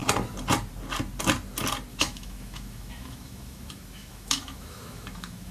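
Sharp small clicks and taps of a screwdriver working the retaining screw of a laptop-style M.2 Wi-Fi card on a mini-PC motherboard, about seven in quick succession at first, then one more after a pause.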